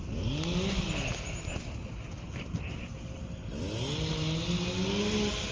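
Engine of tree-cutting machinery revving up and dropping back three times, the longest rev held for about a second and a half, with a hissing grind over the higher-revving stretches.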